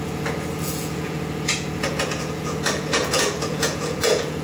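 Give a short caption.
A spatula scraping and knocking against the inside of a metal pressure cooker while vegetables are stirred, with scattered short clicks over a steady low hum.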